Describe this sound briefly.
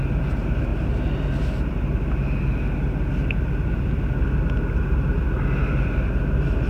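Steady low rumble and hum inside a pickup truck's cab with the truck running.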